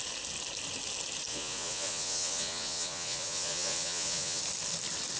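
Ribeye steak frying in butter and a little oil in a frying pan: a steady sizzle with a few faint crackles.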